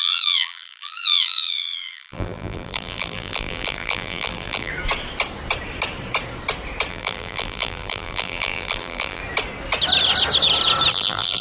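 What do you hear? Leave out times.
A run of young animals calling. It opens with four short rising-and-falling kitten mews.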